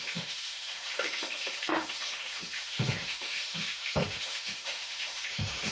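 Minced pork and shrimp patties frying in hot oil in a pan: a steady sizzle and crackle. A few sharp knocks cut through it, the loudest about one and a half seconds in and again about three and a half seconds in.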